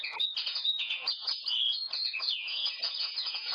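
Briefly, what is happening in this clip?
Caged common linnet singing.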